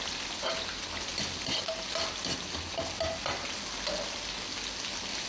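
Hot oil sizzling steadily in a wok, with a metal cooking utensil clinking against the wok about ten times between a half and three and a half seconds in.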